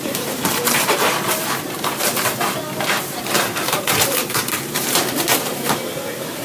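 A cat sharpening its claws, a faint run of irregular, quick scratching strokes.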